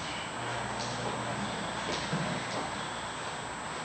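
Two people grappling on martial-arts mats: gi cloth rustling and bodies shifting and scuffing on the mat over a steady hiss, with a couple of light knocks.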